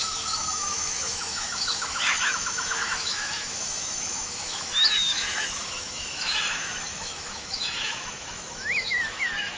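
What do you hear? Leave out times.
Mixed birdsong: many different birds chirping and whistling in short, varied calls.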